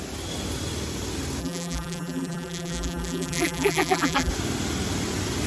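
Steady low rumble of city traffic, with a brief burst of quick laughter about three and a half seconds in.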